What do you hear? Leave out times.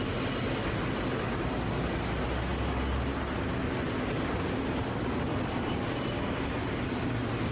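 A JR East 185-series electric express train running along the Tokaido Line, a steady rumble of wheels on rail that dips briefly and swells again.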